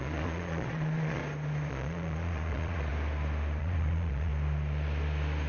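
Shatabdi Express passenger train moving past along a platform as it departs: a steady low drone from its generator power car over the rumble of the coaches.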